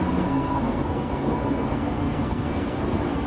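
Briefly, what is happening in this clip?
Vintage electric tramcars rolling past close by on street rails: a steady rumble of wheels on track with a thin steady hum.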